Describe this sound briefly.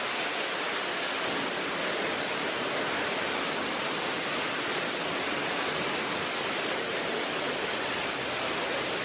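Steady, even rushing of falling water from an indoor waterfall feature.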